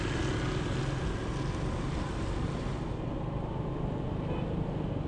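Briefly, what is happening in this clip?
Steady vehicle and road-traffic noise heard from a moving vehicle, mostly a low rumble.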